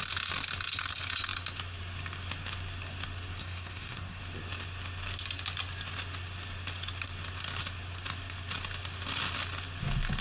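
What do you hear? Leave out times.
Sped-up time-lapse sounds of grouting subway tile: a grout float and a damp sponge scraping and squeaking over the tile, heard as quick high chirps, scrapes and ticks.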